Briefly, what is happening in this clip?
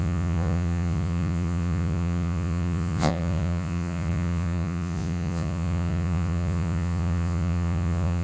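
Caterpillar 305E mini excavator's diesel engine running steadily.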